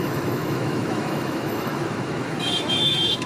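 Steady street traffic noise, with a short, high vehicle horn toot a little under three seconds in.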